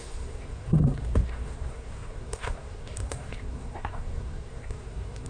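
A few scattered small clicks and one thump about a second in, close to the microphone.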